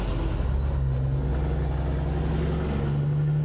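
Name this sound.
truck engine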